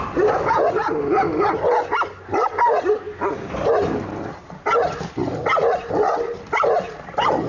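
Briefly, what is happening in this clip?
Caucasian Shepherd barking and whining: a rapid, unbroken string of short calls that bend up and down in pitch.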